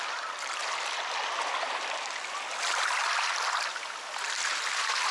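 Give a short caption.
Moving water.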